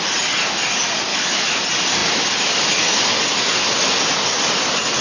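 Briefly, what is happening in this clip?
Steady rushing of small waves breaking and washing up a sandy beach, an even hiss with no pauses.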